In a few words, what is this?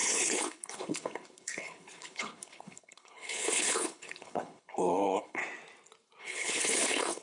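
slurping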